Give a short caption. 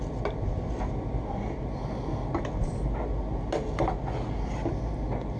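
Metal spoon stirring chicken pieces and onions in curry sauce inside a stainless steel stockpot, clinking and scraping against the pot's sides at irregular intervals.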